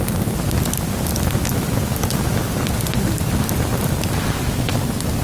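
Driftwood campfire crackling, with irregular sharp pops and snaps, two of them louder: one about three seconds in and one near five seconds. A steady low rumble runs beneath.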